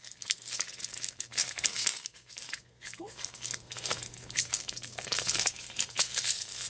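Yu-Gi-Oh! booster pack wrapper being crinkled and torn open by hand: a dense run of crackly crinkling, with a brief lull a little after two seconds in.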